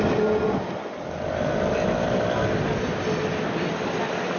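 An old Milan 'Ventotto' tram passing close by, its running gear and motor humming steadily on the rails. About a second in this gives way to general city street traffic noise.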